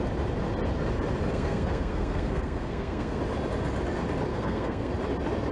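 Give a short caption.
Freight train of auto rack cars and a tank car rolling past at close range: steady noise of steel wheels running on the rails.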